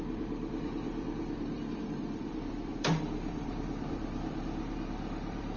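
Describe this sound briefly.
JCB 3CX backhoe loader's diesel engine running steadily while the backhoe arm is worked, with about six sharp clanks scattered through.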